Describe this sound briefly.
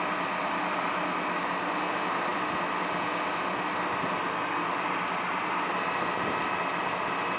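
Caterpillar RT80 telehandler's engine running steadily while the boom is raised and telescoped out, with a thin high tone over the engine note.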